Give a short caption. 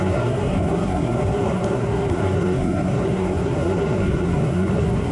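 Garden-scale model trains running on outdoor track, with a steady mechanical hum and rumble throughout.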